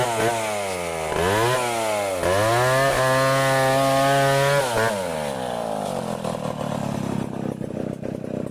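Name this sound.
chainsaw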